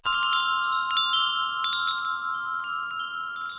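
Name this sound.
wind chime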